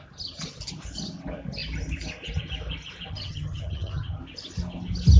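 Small birds chirping: quick, short, high chirps that slide downward, repeated throughout. A low, steady hum comes in about four and a half seconds in and is louder than the chirps by the end.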